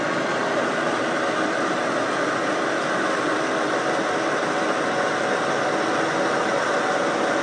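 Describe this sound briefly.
Electric roof-lift motor of a Palomino Real-Lite SS-1251 pop-up truck camper running steadily as it raises the soft-sided top.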